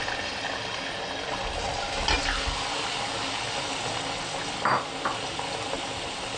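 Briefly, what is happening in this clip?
Raw chicken pieces sizzling as they fry in hot oil in an aluminium kadhai.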